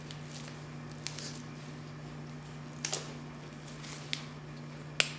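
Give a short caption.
A steady low hum with about five short, sharp clicks or taps scattered through it.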